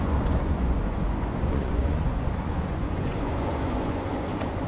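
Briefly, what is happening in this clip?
Steady street traffic noise, mostly a low rumble of passing cars, with a few small clicks and rustles from a backpack being handled close by.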